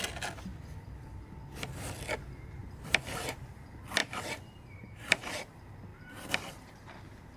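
Kitchen knife slicing a tomato on a cutting board: a sharp tap of the blade on the board with each cut, about a dozen taps coming mostly in pairs roughly a second apart.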